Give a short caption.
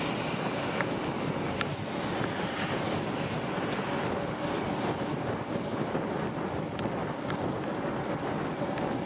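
Wind buffeting the microphone over the steady hiss of a ride on wet road in the rain, with a faint steady hum underneath.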